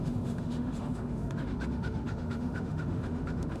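A dog panting steadily, about four pants a second, over the low running noise of a car cabin on the move.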